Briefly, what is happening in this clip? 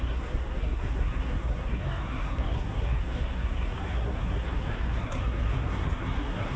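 City park ambience: a steady low rumble of road traffic, with the voices of people passing by.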